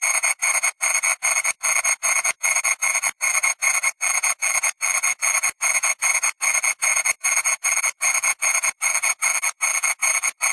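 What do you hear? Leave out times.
Audio wrecked by thousands of repeated re-encodes.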